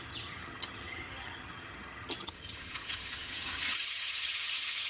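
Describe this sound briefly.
Pressure cooker on a gas stove letting off a whistle of steam.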